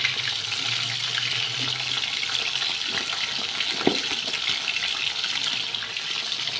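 Hot oil sizzling steadily under sautéed onions, ginger and whole spices with a heap of curry powder just added.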